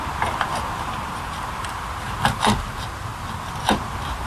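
Metal clicks and taps from the rear drum-brake shoes and springs being handled and seated on the backplate: a few soft clicks, then two sharper ones a little over a second apart.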